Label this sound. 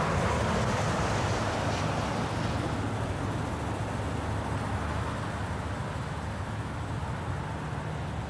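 car engine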